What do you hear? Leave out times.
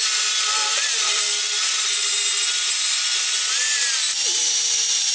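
Angle grinder with an abrasive disc grinding down the welds on square steel tubing: a steady high whine over hiss, its pitch dipping briefly as the disc bites.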